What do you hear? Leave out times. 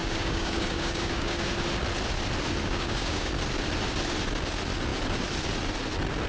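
Wind buffeting the microphone over the steady drone of a Honda Transalp motorcycle's engine at cruising speed.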